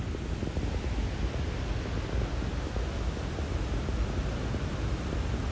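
Steady loud rushing noise with a deep low rumble, unbroken throughout, from the falling water of Niagara Falls.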